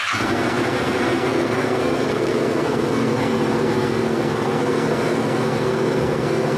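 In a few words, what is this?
motorcycle engine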